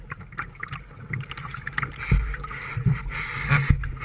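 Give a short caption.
A wooden canoe being paddled on a river: the wooden paddle's strokes through the water.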